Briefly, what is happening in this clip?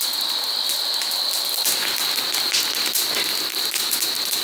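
Steady high insect chirring.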